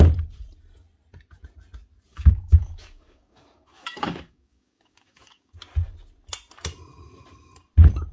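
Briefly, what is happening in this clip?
A run of separate knocks and thunks as metal hammer-drill parts and the housing are handled and set down on a workbench.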